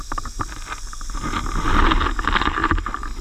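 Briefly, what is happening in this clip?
Timber rattlesnake buzzing its raised tail rattle without a break, a defensive warning at being disturbed, muffled by the camera's waterproof housing.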